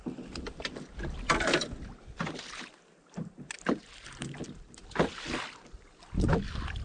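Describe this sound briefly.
Water slapping and splashing against a small wooden boat, with scattered knocks and rustles as a fish is lifted out on a multi-hook feather rig.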